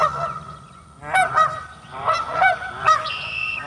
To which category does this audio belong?
Sound effects > Animals